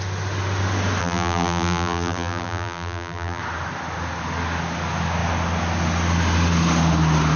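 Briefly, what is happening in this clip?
Motor vehicle engine and road noise.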